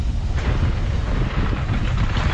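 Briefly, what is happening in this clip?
Mountain bike riding fast down a dirt trail: steady wind rush buffeting the microphone over the rumble of tyres and bike on the track.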